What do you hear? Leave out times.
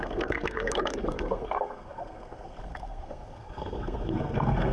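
A scuba diver's regulator breathing underwater.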